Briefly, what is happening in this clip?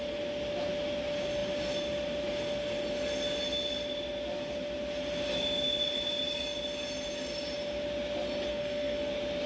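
A train moving close by on the station tracks, with a steady loud rolling noise.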